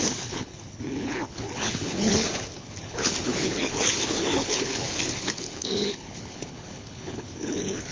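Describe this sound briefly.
Dry straw rustling as a hand parts and searches through it.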